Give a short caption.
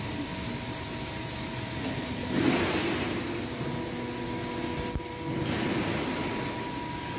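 Steady factory machine noise around a CNC press brake.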